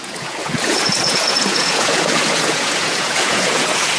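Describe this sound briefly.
Shallow sea water sloshing and lapping, stirred by a small dog wading through it.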